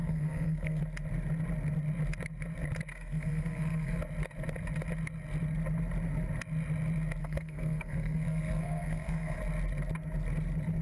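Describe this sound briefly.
Steady loud riding noise of a mountain bike picked up by a camera mounted on its seatpost.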